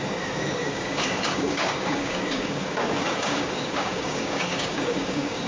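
Objects being handled and set down on a cluttered workbench: a scatter of light clicks and knocks over a steady background hum.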